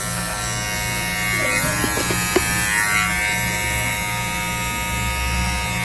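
Cordless T-blade hair trimmer running with a steady electric buzz as it edges hair around the ear. A single sharp click sounds about two and a half seconds in.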